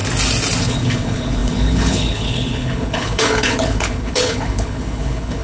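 Steel slotted spoon scraping and knocking against steel cookware as fried cutlets are lifted out of the oil, with two sharp metallic clinks about a second apart a little past halfway.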